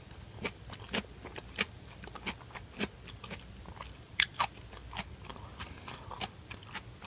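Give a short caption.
A person chewing food with the mouth: irregular wet, crunchy clicks and smacks.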